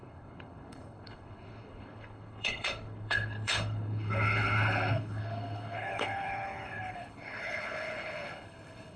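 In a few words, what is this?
animal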